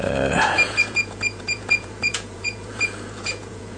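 Fluke 279 FC multimeter giving a short high key beep with each button press. It is a quick, irregular run of about fifteen beeps, four or five a second, as its menus are stepped through.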